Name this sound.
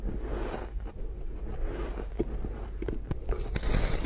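ice chewing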